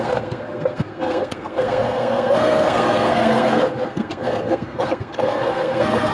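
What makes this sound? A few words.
sewing machine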